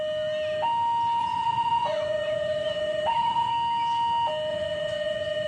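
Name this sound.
crossing alarm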